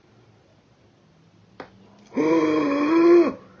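A single sharp pop from a lock of hair being yanked at the scalp (scalp popping), which a doctor explains as the galea being pulled off the periosteum covering the skull. About half a second later, a voice holds one steady note for about a second and stops abruptly.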